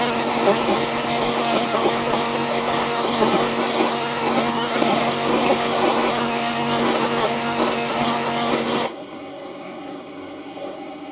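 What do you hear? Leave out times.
Loud, steady rush of a mountain waterfall's creek tumbling over rocks.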